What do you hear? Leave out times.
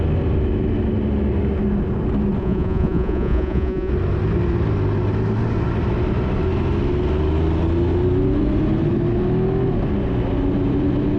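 Motorcycle engine running on the move, its pitch rising several times as the throttle opens and falling again between, over a steady rushing road and wind noise.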